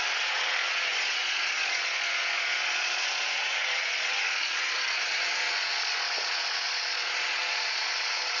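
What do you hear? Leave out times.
Corded electric horse clippers running steadily as they clip a horse's coat, a constant buzz.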